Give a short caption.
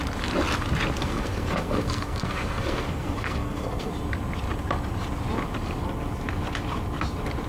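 Steady low hum inside a stationary commuter train carriage, with scattered light clicks and taps.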